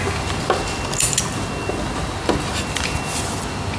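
Small scissors snipping off loose ends at the sewing machine: about five short, sharp snips, the loudest just over a second in.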